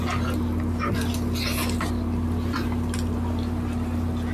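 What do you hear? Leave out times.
Eating sounds.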